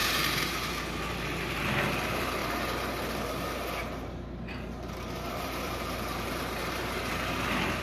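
Marx 999 toy steam locomotive's single-reduction electric motor whirring as it runs on three-rail tinplate track, quieter about halfway through and louder again near the end. It runs smoothly and evenly after decades in storage.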